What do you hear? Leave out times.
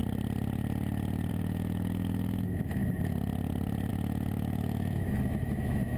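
Harley-Davidson Dyna Wide Glide's V-twin engine running loud while riding, its pitch rising and falling as the throttle is opened and eased off, heard close up beside the engine.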